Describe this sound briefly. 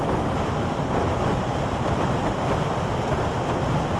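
Wind rushing over a motorcycle-mounted camera's microphone at highway speed, a loud steady rush that covers the engine.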